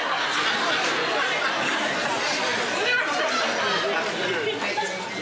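Indistinct overlapping voices, a crowd chattering, with no single clear speaker.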